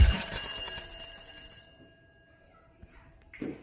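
A single loud bell-like ring with a low thump at its onset, fading away over about two seconds.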